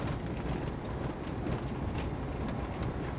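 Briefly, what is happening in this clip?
Steady engine and road noise of a moving vehicle, with scattered knocks and rattles.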